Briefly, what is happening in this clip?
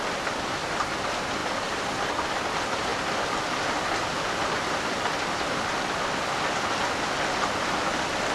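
Steady rain falling in a thunderstorm, an even hiss with a few brief louder ticks.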